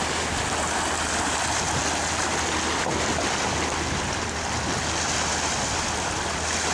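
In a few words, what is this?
waves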